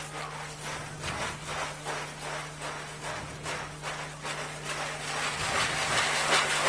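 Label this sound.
frame drum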